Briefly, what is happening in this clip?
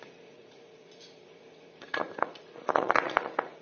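Metal doughnut cutter clinking and knocking as it is handled and dipped in flour: a few light taps.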